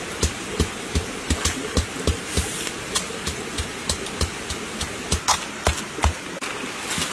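Wooden pestle pounding chilies, a steady rhythm of about three knocks a second. A little past halfway it ends with three louder, sharper knocks in quick succession.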